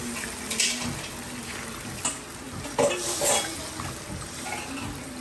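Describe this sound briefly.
A spatula stirring and scraping a thick sauce in a nonstick wok, with irregular scrapes and taps against the pan over a low sizzle from the simmering sauce.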